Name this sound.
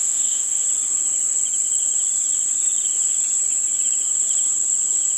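insects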